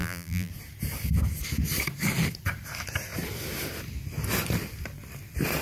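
A hand rummaging down the gap beside a sofa cushion: irregular rubbing and rustling with scattered soft knocks, the loudest about a second in.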